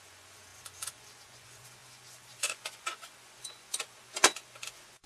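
A handful of sharp clicks and knocks, clustered from about a second in to near the end, with the loudest knock about four seconds in, over a low steady hum that cuts off abruptly near the end.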